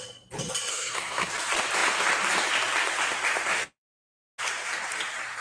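Audience applauding, a loud, dense clatter of clapping. About four seconds in it cuts to silence for under a second, a dropout in the live stream's audio, then carries on a little softer.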